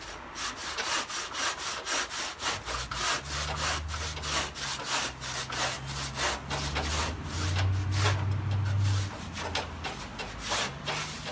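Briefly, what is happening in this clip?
Handsaw cutting through a plaster cornice moulding in repeated back-and-forth strokes.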